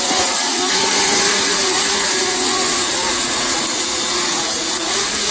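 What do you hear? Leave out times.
Cordless DeWalt drill boring a hole into a cast Dana 44 axle housing, the bit working its way up toward a 7/16-inch hole.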